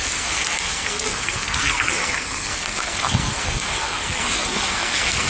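Calm, waveless sea water lapping gently, with wind gusting on the microphone as low uneven rumbles and faint distant voices of people in the water.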